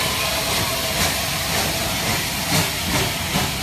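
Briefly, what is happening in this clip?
Bulleid Light Pacific steam locomotive pulling away with a strong hiss of steam and exhaust beats that quicken as it gets under way.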